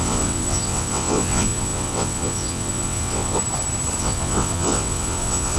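A dog pushing a large ball across a lawn with its head: scattered, irregular soft knocks and thumps of the ball and paws, with one sharper knock near the end.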